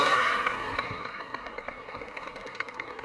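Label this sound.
chainsaw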